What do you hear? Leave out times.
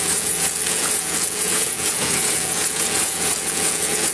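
Skid-steer loader engine running steadily, overlaid by many irregular scuffs and knocks of a body-worn camera rubbing as its wearer moves over dirt.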